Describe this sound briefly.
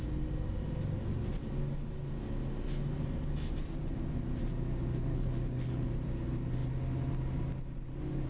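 Interior cabin sound of a Zhong Tong LCK6107H coach on the move: a steady engine and road rumble whose note rises and falls as the bus speeds up and slows. A few short clicks and rattles come from the cabin.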